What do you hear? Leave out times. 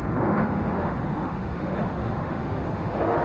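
Jet aircraft of an aerobatic display team flying overhead.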